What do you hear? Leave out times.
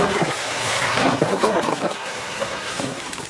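Strong wind buffeting the microphone in heavy rain.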